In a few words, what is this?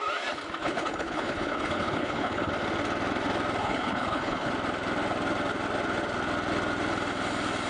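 engine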